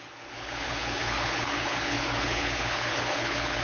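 Steady background hiss with a faint low hum, room tone that comes up about half a second in and then holds level.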